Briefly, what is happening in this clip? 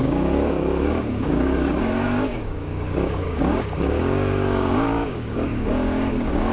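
Yamaha Ténéré 700's parallel-twin engine being ridden along a dirt track, its pitch rising and falling repeatedly with the throttle.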